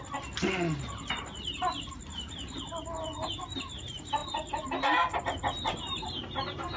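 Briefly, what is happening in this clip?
Chickens clucking.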